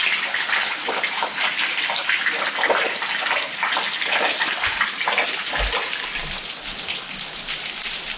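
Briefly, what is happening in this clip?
Water dripping and splashing off a sandstone rock-shelter overhang.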